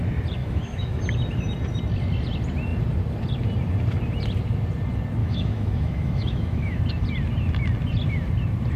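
Outdoor ambience: scattered short bird chirps and whistles over a steady low background rumble.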